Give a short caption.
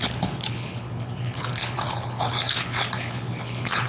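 Gold foil wrapper of a Ferrero Rocher chocolate being peeled off and crinkled by hand.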